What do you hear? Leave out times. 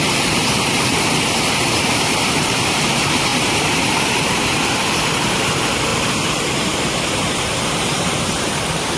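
Small waterfall cascading over rocks.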